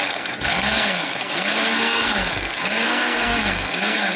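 Electric blender chopping a load of fresh parsley, cilantro, onion and garlic for chimichurri sauce in short pulses, the motor speeding up and slowing down about four times. It is pulsed so the sauce stays coarse rather than a smooth paste.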